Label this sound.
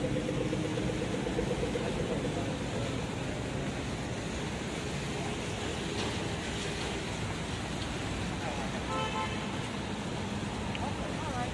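crossing signal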